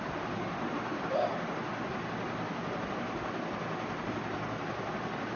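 Steady background noise picked up by an open microphone on an online video call, with one short, brief tone just under one and a half seconds in.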